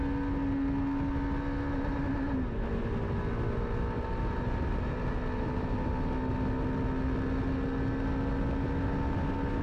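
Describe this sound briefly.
Yezdi Adventure's single-cylinder engine pulling hard on a top-speed run.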